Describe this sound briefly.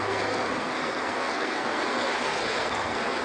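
Steady rushing hiss of flowing river water, even throughout with no distinct events.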